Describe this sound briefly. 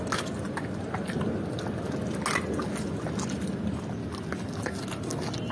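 German Shepherd chewing raw chicken legs, with a handful of sharp, irregular crunches as the bones break between its teeth.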